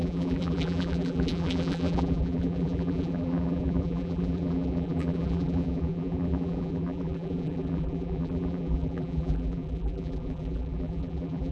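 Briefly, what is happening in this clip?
Airbus A320-232 cabin noise on the landing rollout: a steady low rumble from the engines and wheels.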